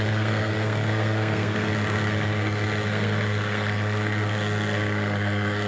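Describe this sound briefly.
Farm tractor's diesel engine running steadily and loudly under throttle.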